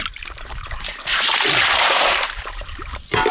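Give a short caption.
Clothes being hand-washed in an aluminium basin: water splashing and sloshing.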